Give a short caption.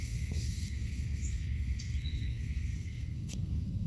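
Outdoor lakeside ambience: a steady low rumble with faint bird chirps and a few small clicks.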